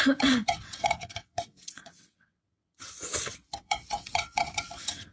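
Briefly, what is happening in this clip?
A metal food can handled in the hands, giving a string of light clicks, knocks and clinks.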